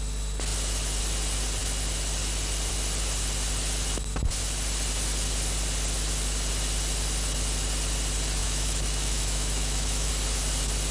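Steady hiss with a low hum from an otherwise empty soundtrack, broken by one sharp click a little under four and a half seconds in.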